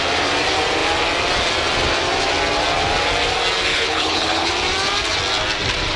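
A group of 1000 cc four-cylinder MotoGP racing motorcycles running around the circuit at race speed. Several engine notes overlap, rising and falling as the bikes accelerate and brake, over a low rumble.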